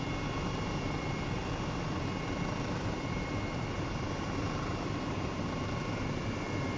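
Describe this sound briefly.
Helicopter in flight.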